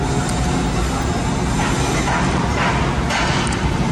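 Steady outdoor background noise with faint, distant voices briefly in the middle.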